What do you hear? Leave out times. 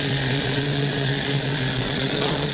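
Yamaha Nytro snowmobile's four-stroke triple engine running under way, its pitch rising and falling again and again as the throttle is opened and eased, over a steady rushing noise.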